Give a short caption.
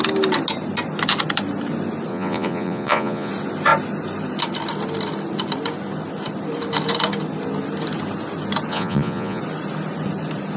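Metal hardware clinking and tapping as long bolts are fed through the bottom bracket plate of a truck air spring at the leaf spring.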